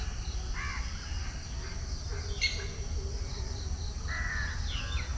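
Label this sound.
bird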